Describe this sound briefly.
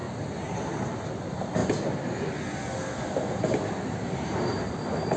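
Strizh (Talgo 250) passenger coaches rolling past as the train pulls out, with a steady wheel-and-rail rumble.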